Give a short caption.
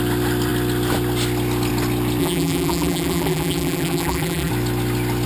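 Aquarium pump running, heard underwater inside the tank.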